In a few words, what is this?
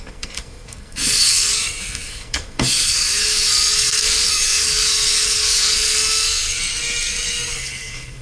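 electric screwdriver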